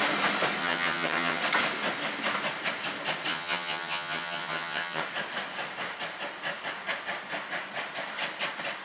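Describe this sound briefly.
GWR-design 8750-class 0-6-0 pannier tank steam locomotive working a passenger train, its exhaust beating in a steady, even rhythm over a steam hiss, fading steadily as the train draws away.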